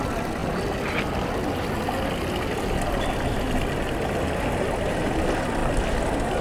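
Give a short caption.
Steady outdoor ambience of a busy square: water splashing from a stone fountain under indistinct voices of people nearby.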